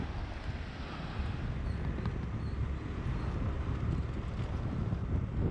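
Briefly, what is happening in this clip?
Heavy wind buffeting the microphone, a steady low rumble.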